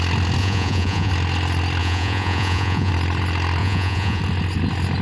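Powertrac Euro 50 tractor's diesel engine running steadily under load while pulling an 18-disc harrow through dry soil: a constant low hum.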